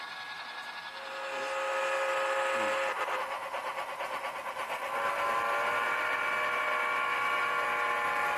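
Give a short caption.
Recorded steam-whistle sound from a model railway steam locomotive.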